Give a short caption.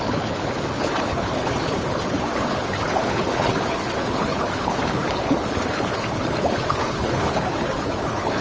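A mountain stream rushing over rocks and a small cascade, a steady splashing flow.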